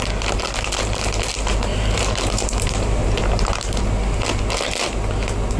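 A plastic snack bag crinkling and crackling as it is handled and torn open, with many quick, sharp crackles.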